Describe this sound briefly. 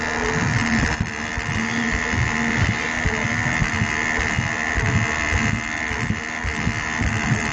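Small electric motor of a battery-powered Lego Duplo toy train running with a steady whine, close by, with a fast, continuous rattle of its wheels on the plastic track.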